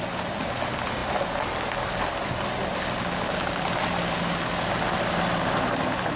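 A faint, steady engine hum, as of a motor vehicle some way off, under a haze of outdoor background noise, with a few light clicks and knocks scattered through it.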